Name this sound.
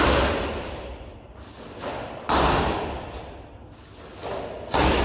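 foot stamp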